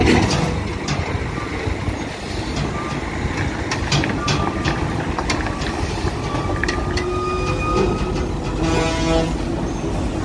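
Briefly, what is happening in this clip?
Heavy diesel tanker semi-trailer truck working slowly round a hairpin bend.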